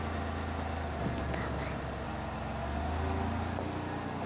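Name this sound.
car engine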